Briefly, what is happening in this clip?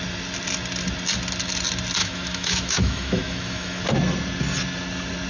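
Plastic clicks and knocks as a plastic part is handled and fitted inside a 3D printer's chamber.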